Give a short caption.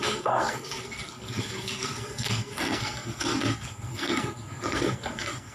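Boiled balut eggs being cracked and peeled by hand: an irregular run of small crackling clicks and wet sounds.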